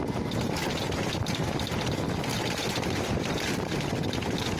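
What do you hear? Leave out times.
Steady engine and road noise of a moving motor vehicle, heard from on board, with a faint thin whine that slowly rises in pitch.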